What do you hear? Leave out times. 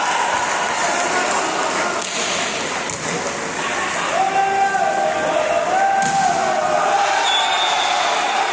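Volleyball being struck with sharp smacks during a rally in a large hall, over a crowd shouting and chanting with long held voices.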